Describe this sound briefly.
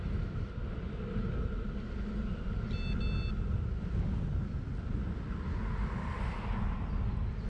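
Wind buffeting the microphone of a bicycle-mounted camera while riding, a steady low rumble, with road noise from cars swelling and fading a few times.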